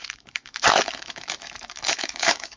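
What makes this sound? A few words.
foil wrapper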